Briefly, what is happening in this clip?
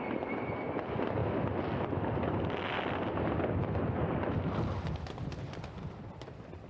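Dense street fireworks: firecrackers (Böller) and rockets going off continuously as a steady rumble of bangs with sharp cracks.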